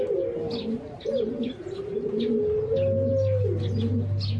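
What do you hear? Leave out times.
A chorus of Barbary doves (burung puter) cooing in a steady rhythmic pulse, with small birds chirping in quick high notes over them.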